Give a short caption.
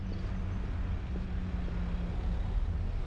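Wind rumbling on a GoPro's microphone while riding a bicycle, over steady city traffic.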